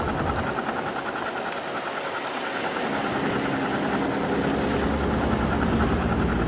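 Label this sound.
engine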